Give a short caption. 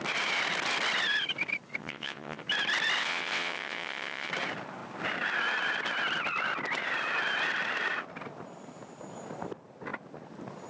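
Wind buffeting the microphone over the road noise of a car driving in traffic, with a wavering high whistle that comes and goes.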